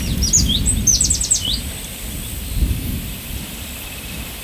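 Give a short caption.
Countryside field ambience: wind gusting on the microphone as a low rumble.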